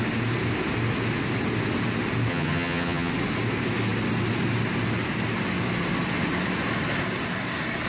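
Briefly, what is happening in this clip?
Rubber hose production line machinery running: a loud, steady mechanical rushing noise with a faint, thin high whine held throughout.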